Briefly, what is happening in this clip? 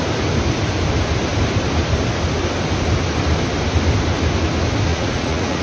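Steady rushing roar of falling water from a waterfall, even and unbroken throughout.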